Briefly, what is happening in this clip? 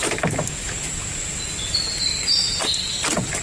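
Scattered knocks and bumps against a wooden boat as a freshly landed fish is held and unhooked, with a few short high chirps and a steady thin high whine in the background.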